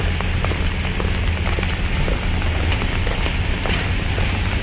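Steady rain falling on pavement and a wet road, with many small scattered drop ticks over a steady low rumble.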